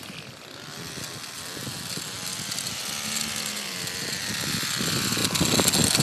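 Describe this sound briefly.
Gas-powered stick edger's two-stroke engine running as the blade cuts along a concrete edge.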